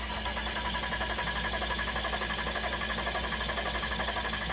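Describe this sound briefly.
Starter motor cranking a twin-turbo diesel engine over without it firing, an even rapid rhythm from the compression strokes. The cranking pumps freshly added oil around the engine and up to the filter.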